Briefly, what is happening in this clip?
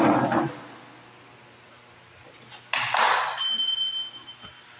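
Steel parts of a home gym frame being handled and fitted together.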